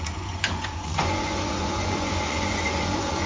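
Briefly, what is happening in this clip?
A few light metal clicks.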